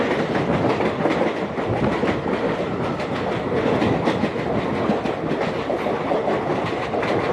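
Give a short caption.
Express train's passenger coaches running past at speed on the adjacent track, close by.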